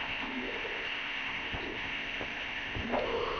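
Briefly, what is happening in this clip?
Water splashing in a shallow paddling pool as a young goosander dives and swims after fish.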